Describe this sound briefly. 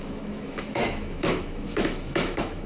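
A metal spoon spreading a thick ricotta and spinach filling in a metal baking pan: irregular sharp taps and clicks of the spoon against the pan, with soft scraping and squishing of the filling.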